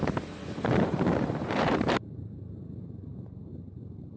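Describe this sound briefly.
Motor scooter ride with wind buffeting the phone microphone over the engine's running.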